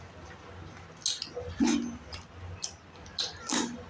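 Close-up eating sounds of a mouthful of rice and chicken curry: wet lip smacks and chewing, a run of short sharp smacks starting about a second in.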